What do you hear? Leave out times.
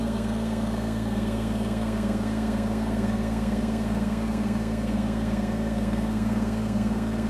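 Kubota BX compact tractor's three-cylinder diesel engine running at a steady, unchanging speed.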